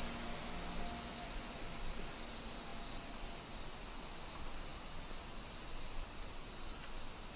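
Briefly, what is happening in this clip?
Cicadas in summer trees.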